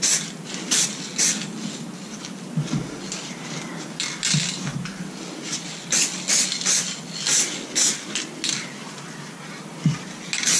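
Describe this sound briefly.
Aerosol spray paint can hissing in short bursts, about twenty quick squirts in four groups with pauses between.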